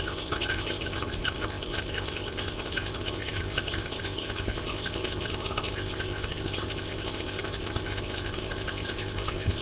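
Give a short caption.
Aquarium water trickling and splashing steadily, with a low steady hum underneath.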